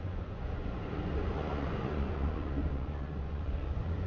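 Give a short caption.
City street traffic noise.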